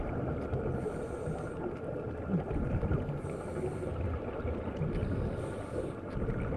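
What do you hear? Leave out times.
Underwater sound of a scuba diver's regulator breathing.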